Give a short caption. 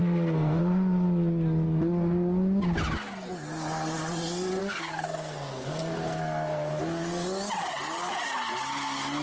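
Ford Sierra Cosworth's turbocharged YB four-cylinder revving hard, its pitch rising and falling again and again as the car is drifted, with tyre squeal.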